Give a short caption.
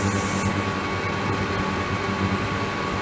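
Ultrasonic tank running with its water circulating: a steady hum and hiss with a thin high whine. The mix changes abruptly several times.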